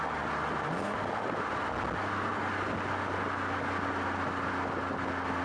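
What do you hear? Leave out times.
BMW engine's exhaust heard right at the twin tailpipes while driving. It is a steady drone whose pitch shifts several times as the revs change, under heavy wind and road noise.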